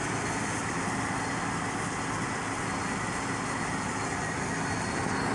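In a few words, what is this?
traffic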